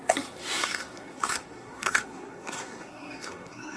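A man chewing a raw carrot close to the microphone: about six crisp crunches spaced roughly half a second to a second apart.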